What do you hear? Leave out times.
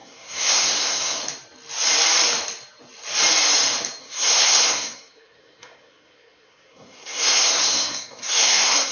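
Domestic flatbed knitting machine being worked by hand.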